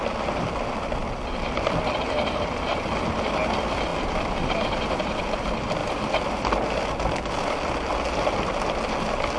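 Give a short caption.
Steady heavy rain.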